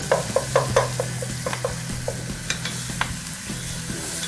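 Masala sizzling in a pot on a gas stove while a spoon stirs it. A run of light clicks and knocks from the spoon against the pot comes in the first couple of seconds, then thins out.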